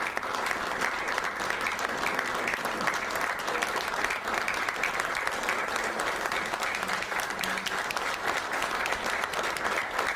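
A roomful of people applauding steadily.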